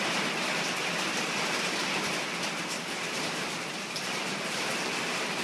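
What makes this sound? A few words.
rain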